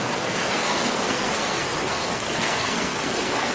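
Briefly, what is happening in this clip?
Small waves washing gently onto a rocky, sandy shore.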